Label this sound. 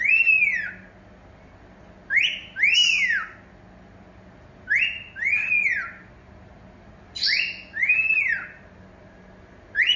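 cockatiel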